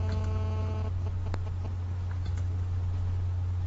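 Steady low electrical hum with a few faint computer-mouse clicks, the clearest about one and a half seconds in, as a drop-down menu item is picked. A faint buzz above the hum stops about a second in.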